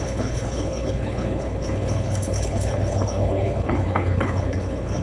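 A small metal utensil stirring protein powder and milk into a pudding in a ceramic bowl: faint scraping against the bowl, with a few light clinks about four seconds in.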